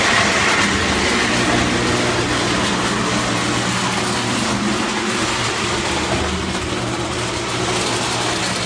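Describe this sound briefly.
Electric O-gauge model trains running on metal three-rail track: a steady motor hum with wheel rumble on the rails.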